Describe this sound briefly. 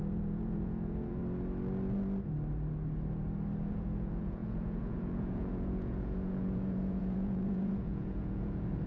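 VW Golf 7 GTI TCR's turbocharged 2.0-litre four-cylinder heard from inside the cabin under hard acceleration.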